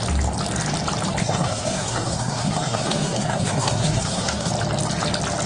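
Prawn and potato curry bubbling in a pan on the stove: a faint, steady run of small pops and blips from the simmering sauce.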